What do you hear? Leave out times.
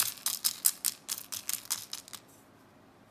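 Hard wax beads rattling as they are scooped with a metal scoop and poured into the metal pot of a wax warmer. The pours come in several separate bursts.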